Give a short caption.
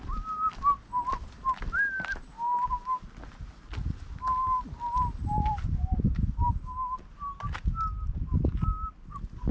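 A person whistling a tune in short notes that step up and down, with regular footfalls underneath.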